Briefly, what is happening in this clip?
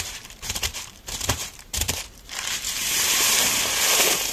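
Fingertips tapping and scratching on bubble wrap, making crinkly rustling.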